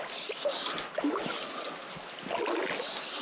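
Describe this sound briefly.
Fly casting at the water's edge.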